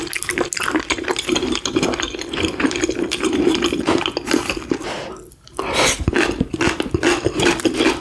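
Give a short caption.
Close-miked chewing and crunching of grilled sea bream.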